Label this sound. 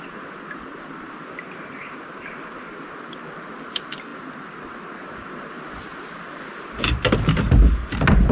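knocking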